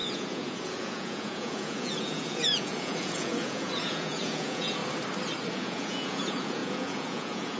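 Several short, sharp bird calls sweeping downward in pitch, the loudest and most clustered nearly two and a half seconds in, over a steady low hum of city traffic.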